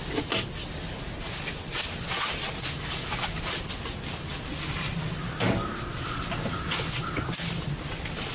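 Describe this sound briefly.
Scattered knocks and clicks of hands-on handling work.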